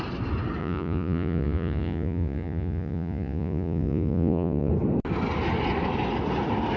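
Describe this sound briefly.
Jet engines of aerobatic display aircraft, a steady loud rushing noise.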